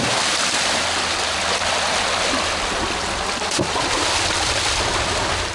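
Large stones thrown into a shallow stream, splashing in twice: once right at the start and again about three and a half seconds in, over the steady rush of water running over rocks.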